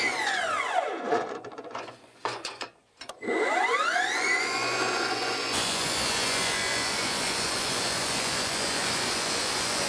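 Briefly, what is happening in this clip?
Milwaukee M18 Fuel 14-inch cordless abrasive chop saw making three cuts through steel studs and steel tubing. Each time the motor spins up with a rising whine.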